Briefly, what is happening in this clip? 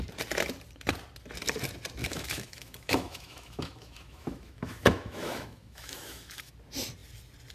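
Trading-card boxes being handled and their silver foil packs torn open by hand.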